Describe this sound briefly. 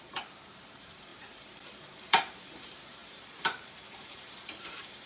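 Spiced chickpea curry sizzling gently in a frying pan over low heat, a faint steady hiss broken by a few sharp pops of spattering sauce.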